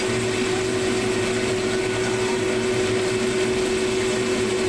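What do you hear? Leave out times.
Eggplant, egg and green chilli frying in a wok, a steady sizzle over a constant hum.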